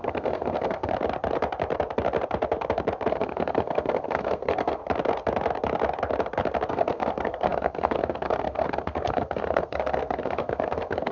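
Hoofbeats of several horses, a dense, rapid, steady clatter.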